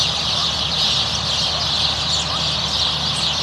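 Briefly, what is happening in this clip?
A large flock of small birds chirping and chattering together in the trees, a dense, unbroken chorus of overlapping high calls, typical of birds gathering to roost at dusk.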